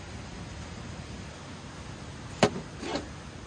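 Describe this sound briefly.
A large cleaver-style knife cutting a potato on a plastic cutting board.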